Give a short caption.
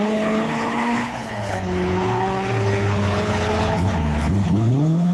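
Ford Escort rally car's engine driven hard, its pitch climbing and dropping back again and again through the gear changes.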